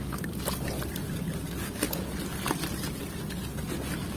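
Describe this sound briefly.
Water sloshing and trickling in a plastic basin as hands squeeze and crumble a soaked lump of red dirt, with irregular wet crackles and splashes.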